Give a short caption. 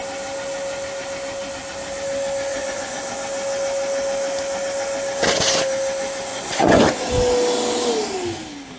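Vacuum cleaner running with a steady whine, its hose sucking the air out of plastic film around a foam cushion block to keep the foam compressed.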